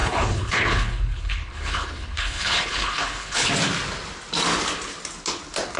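A string of irregular scrapes and knocks, the loudest about a second in, in a small concrete room.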